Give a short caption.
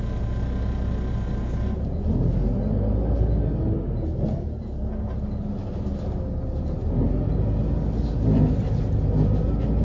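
Volvo B7RLE bus diesel engine with its ZF Ecomat automatic gearbox, running under way with a continuous low rumble.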